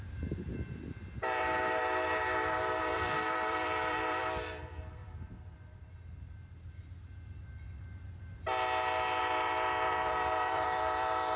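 Amtrak GE Genesis P42DC diesel locomotive sounding its air horn in two long blasts, the first about one and a half seconds in and the second near the end. Under the blasts is the low, steady rumble of the approaching train.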